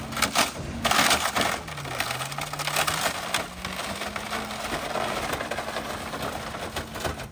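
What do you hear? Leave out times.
Autocar ACX rear-loader garbage truck idling.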